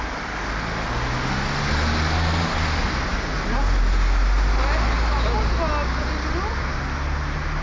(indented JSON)
{
  "title": "Newhaven, Sussex de l'Est, Royaume-Uni - BINAURAL Arriving at B&B",
  "date": "2013-08-08 23:29:00",
  "description": "BINAURAL RECORDING (have to listen with headphones!!)\nWe are arriving at night at the B&B with our bikes",
  "latitude": "50.79",
  "longitude": "0.05",
  "altitude": "25",
  "timezone": "Europe/London"
}